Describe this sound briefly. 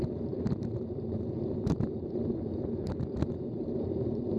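Steady low rumble of wind and road noise on a bicycle-mounted action camera's microphone while riding.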